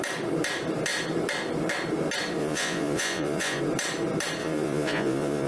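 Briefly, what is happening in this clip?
Hand hammer striking a red-hot high-carbon steel railroad-spike knife blank on an anvil.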